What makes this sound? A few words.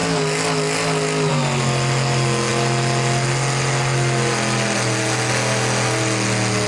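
car engine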